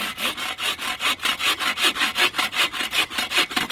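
Folding bow saw cutting through a dead wooden pole in fast, even back-and-forth strokes, about five a second.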